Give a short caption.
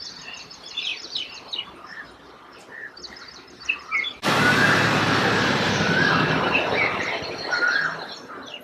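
House sparrows chirping: many short, sharp chirps at irregular intervals.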